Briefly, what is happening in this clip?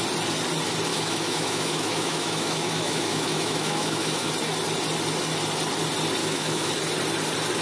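XY-TQ-G semiautomatic maxi-roll tissue cutting and making machine running: a steady mechanical drone with a constant hum underneath, unchanging throughout.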